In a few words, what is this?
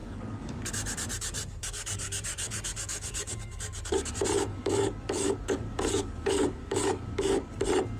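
knife scraping wood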